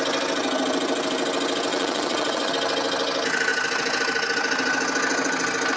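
Scroll saw running and cutting quarter-inch Baltic birch plywood: a steady, rapid reciprocating buzz of the blade stroking through the wood. About halfway through, a higher whine joins in and carries on.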